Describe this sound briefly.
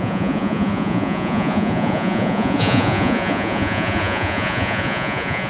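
Cat C13 diesel engine of a Freightliner M2 112 truck under way, its note rising and falling as it accelerates and the automatic gearbox shifts.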